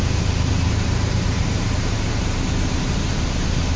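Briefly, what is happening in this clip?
Steady drone of industrial machinery running: a strong low hum under an even hiss.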